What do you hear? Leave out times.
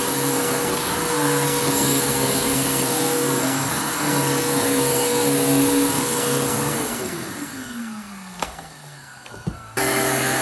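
Bissell Lift-Off Revolution Turbo upright vacuum cleaner running on carpet, a steady motor whine with a rush of airflow.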